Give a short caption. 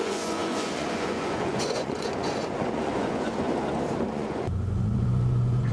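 Twin-turbocharged 572 cubic inch big-block V8 in a 1969 Camaro pulling hard under heavy throttle.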